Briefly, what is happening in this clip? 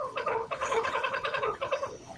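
Dakhni teetar (francolin) calling.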